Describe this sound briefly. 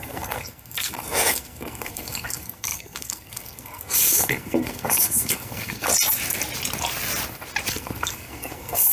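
Close-miked eating of spaghetti: wet chewing, slurping and lip smacks, in many short irregular bursts.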